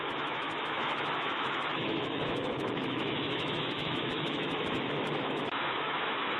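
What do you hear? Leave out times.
An engine running with a steady rushing noise and no clear tone, jumping abruptly in level and character a few times.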